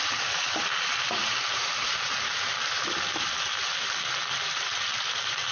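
Eggplant slices sizzling steadily in hot oil in a nonstick pan, stirred with a wooden spatula that gives a few light knocks in the first half.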